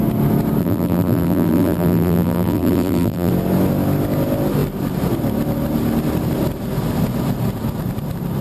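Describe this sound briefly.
2015 Mustang GT's 5.0-litre V8 being driven hard on a track lap, heard from inside the cabin. Its note rises and falls over and over as the car accelerates and comes off the throttle.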